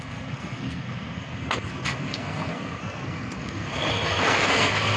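A motor idling steadily, a low even hum, with one sharp click about a second in and a swelling rush of hiss near the end.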